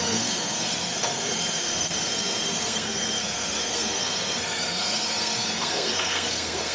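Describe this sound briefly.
A barber's handheld electric hair-cutting tool buzzing as it cuts the bald line of a skin taper.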